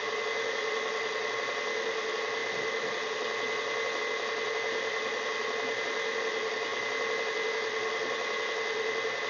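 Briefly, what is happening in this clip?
Electric stand mixer running steadily with a constant motor hum as it mixes bread dough.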